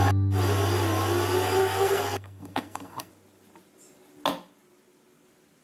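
Electric mixer motor running steadily with a low hum as its dough hook kneads bread dough. It cuts off abruptly about two seconds in, and a few faint knocks follow as the dough is handled off the hook.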